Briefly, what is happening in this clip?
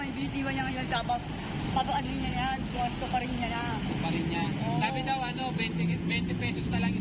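Steady road traffic from cars and motorcycles, a continuous rumble with people's voices talking over it.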